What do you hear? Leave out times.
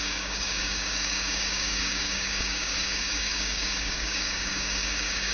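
Quick 861DW hot air rework station blowing a steady hiss of hot air onto a small surface-mount chip, melting its solder to fix the replacement part to the board.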